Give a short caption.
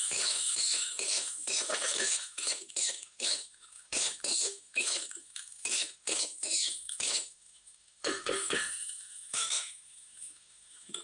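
A steel spatula scrapes and stirs small prawns frying in a steel kadai, in quick repeated strokes over a hiss of frying.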